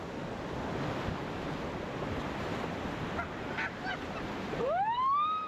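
Whitewater rapids rushing around an inflatable raft, a loud steady wash of churning water. Near the end a rafter lets out one long shout that sweeps up in pitch and holds high.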